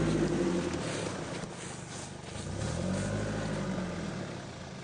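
Toyota off-road 4x4's engine revving up and dropping back twice, at the start and again about three seconds in, as it crawls over a log and through deep ruts.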